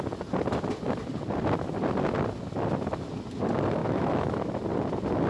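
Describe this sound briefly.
Wind buffeting the microphone of a phone held out of a moving passenger train, over the train's running noise; the level swells and dips unevenly with the gusts.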